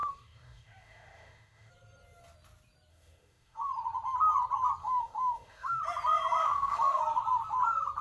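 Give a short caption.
Caged zebra dove (perkutut) cooing.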